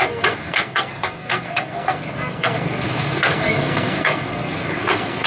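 Metal spatula scraping and clacking against a large shallow steel pan while rice pin noodles are stir-fried, over the sizzle of the frying. The strokes come about four a second at first, then more slowly and spaced out in the second half.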